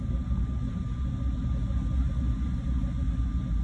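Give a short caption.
Steady low rumble inside the cabin of a Finnair jet airliner taxiing after landing: the engines at taxi power and the aircraft rolling along the taxiway.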